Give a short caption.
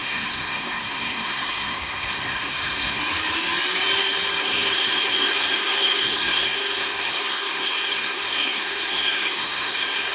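Electric hand mixer running continuously, its beaters whipping a thick milk pudding in a pot.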